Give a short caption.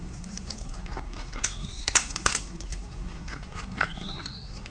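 Close-miked eating of crispy fried frog: biting, chewing and crunching, with crackles as the fried skin and meat are pulled apart.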